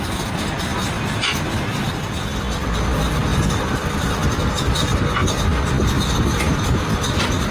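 A low, continuous rumble with a few sharp knocks spaced a couple of seconds apart.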